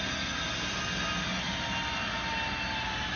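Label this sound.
background noise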